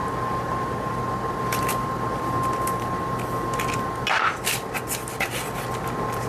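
Parchment paper crinkling and rustling on a baking sheet while cookie dough is cut and the scraps are pulled away, with a loud rustle about four seconds in followed by several light ticks and clicks. A faint steady high tone runs underneath.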